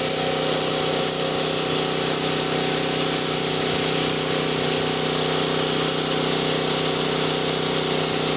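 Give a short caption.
Honda GX270 single-cylinder engine on a portable generator running at a steady, constant speed, its carburetor freshly rebuilt.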